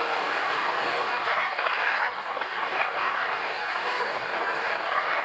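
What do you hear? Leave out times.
Snowmobile engine running under way.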